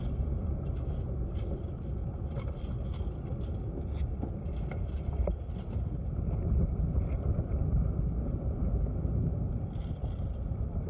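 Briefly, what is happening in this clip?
Steady low rumble of water and wind around a small fishing boat's hull.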